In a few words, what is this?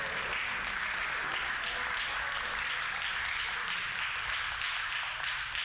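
applause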